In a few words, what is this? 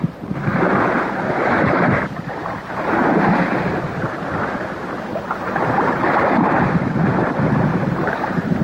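surf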